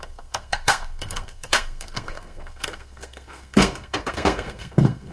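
Handling noise from a plastic paper-scoring board being lifted and set aside on the cutting mat: a run of sharp knocks and clatters, the loudest about a half, one and a half and three and a half seconds in.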